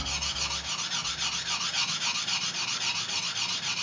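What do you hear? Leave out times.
Usuba knife's single bevel being stroked back and forth on a whetstone.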